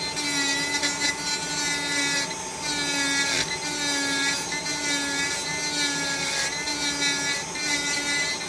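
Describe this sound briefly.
RAM 40,000 RPM micro motor carver whining as its burr cuts into wood.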